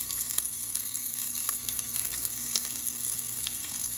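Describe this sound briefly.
Home-cured wild hog jowl bacon sizzling in a frying pan, a steady hiss with small pops of spitting fat.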